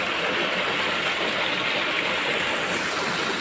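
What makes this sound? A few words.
water splashing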